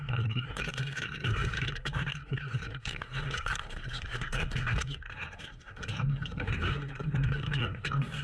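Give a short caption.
A flock of galahs at a feeder, screeching and chattering close up, with many sharp clicks from beaks pecking and scraping at the tray and seed.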